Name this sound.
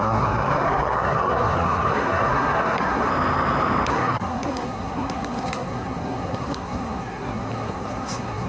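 jet engine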